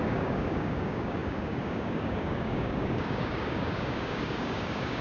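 Surf breaking on a sandy beach, a steady rush of waves, with wind buffeting the microphone.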